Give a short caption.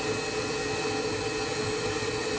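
AttiCat insulation blowing machine running with a steady motor tone and rushing air as its shredder slowly beats down a bale of pink fiberglass insulation in the hopper.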